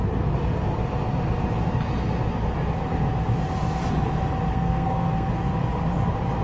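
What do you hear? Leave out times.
Cabin noise inside a Seibu Laview limited express train running along the line: a steady low rumble.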